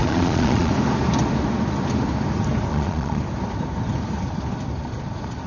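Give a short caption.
Car engine and tyre noise heard from inside the cabin while driving along a concrete road.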